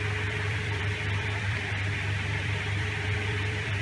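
Room tone: a steady low hum with an even hiss over it, unchanging throughout.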